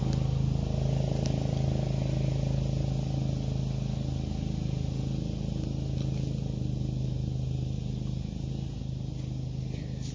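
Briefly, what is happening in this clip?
An engine running steadily.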